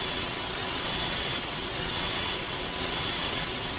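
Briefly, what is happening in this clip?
Milling machine running with an end mill taking light 0.25 mm (10 thou) cuts along a metal bar, a steady mechanical whirr of spindle and cutter.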